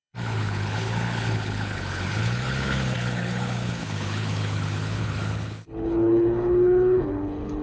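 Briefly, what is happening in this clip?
Porsche 911 GT3 RS's naturally aspirated 4.0-litre flat-six, heard from inside the cabin, accelerating hard: the note climbs steadily in pitch and drops suddenly at three quick PDK upshifts.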